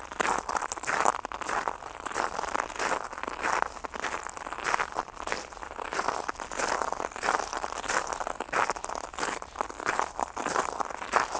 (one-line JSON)
{"title": "Cadzand, Nederlands - Walking on shells", "date": "2019-02-17 09:50:00", "description": "On the large Cadzand beach, walking on the shells during the low tide.", "latitude": "51.39", "longitude": "3.41", "timezone": "GMT+1"}